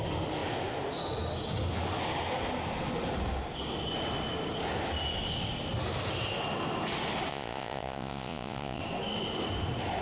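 Squash rally: sharp smacks of racket on ball and ball off the walls, about one every second or two, with short squeaks of court shoes on the wooden floor between shots, echoing in the enclosed court.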